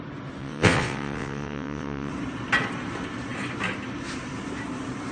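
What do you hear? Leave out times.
Steady hum of the rice husk carbonization furnace's machinery running.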